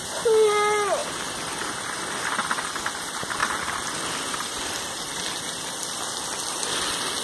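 A short, high, slightly falling call about half a second in, then faint rustling and a few small crackles from a pig rooting in dry straw and dirt.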